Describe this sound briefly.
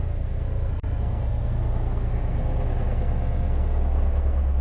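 Mini excavator's diesel engine running steadily, a strong low drone with a few light clicks and knocks as the machine works.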